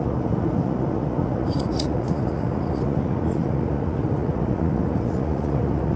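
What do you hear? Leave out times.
Steady low rumble of cabin noise inside an airliner at cruise: engine and airflow noise heard through the fuselage.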